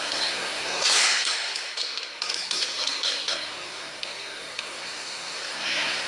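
Steel square tube of an ab-bench seat being fitted into the frame's bracket: one loud metal clack a little over half a second in, then a run of light metallic clicks and rattles as the parts settle and the locking knob is handled.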